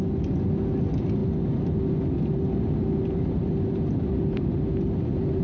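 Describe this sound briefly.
Steady jet engine and airflow noise inside the cabin of an Airbus A320-family airliner descending to land, a loud even rumble with a constant hum running through it.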